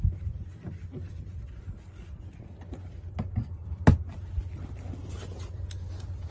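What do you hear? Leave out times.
A few sharp clicks and knocks of a screwdriver and brass bolts being worked by hand at a pond skimmer's faceplate, over a steady low rumble.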